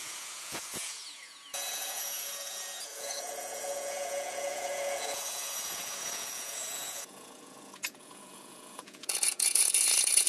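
Power tools cutting small pieces of wood one after another: a Bosch mitre saw, then a band saw running steadily through a block. Near the end a louder, high-pitched whirring and grinding as a drill bores holes into a block of wood.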